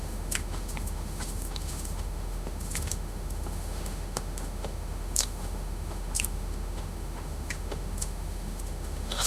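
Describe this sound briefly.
A person eating by hand close to a clip-on microphone: chewing.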